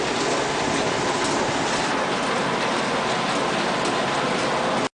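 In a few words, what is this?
tractor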